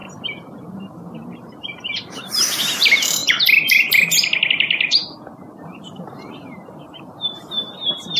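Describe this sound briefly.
Common nightingale singing.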